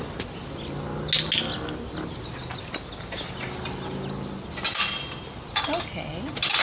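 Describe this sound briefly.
Metal chain-link gate being opened and closed.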